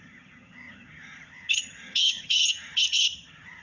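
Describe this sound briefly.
Black francolin calling.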